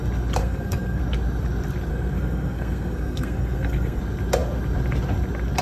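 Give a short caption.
Broccolini being turned by hand in a hot nonstick frying pan on a gas stove.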